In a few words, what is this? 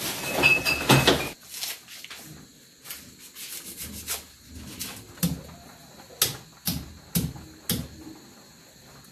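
garlic crushing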